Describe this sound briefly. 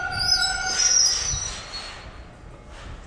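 Toronto TTC subway train rumbling at the platform.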